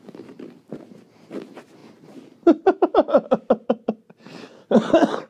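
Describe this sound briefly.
Prairie dog calling.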